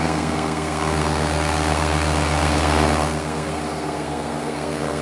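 A paramotor's two-stroke engine and propeller running steadily in flight, heard close up from the frame. The sound swells louder for a couple of seconds and eases back about three seconds in.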